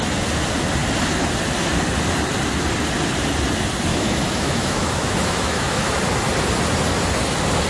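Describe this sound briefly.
Rain-swollen river in flood pouring over a low dam.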